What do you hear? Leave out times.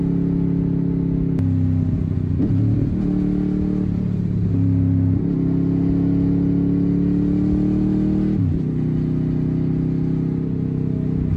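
Honda VFR800's V4 VTEC engine under way, heard from the rider's seat. It pulls up through the gears.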